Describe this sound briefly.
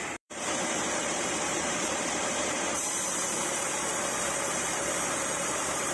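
Band-saw mill running steadily, its engine driving the blade as it cuts lengthwise through a large merbau log.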